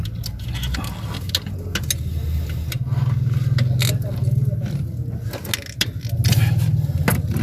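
Metal hand tools clinking and clicking against engine-bay parts as a hex key and connectors are worked around the alternator: scattered sharp clicks, the loudest about a second in and again near the end. A steady low rumble runs underneath.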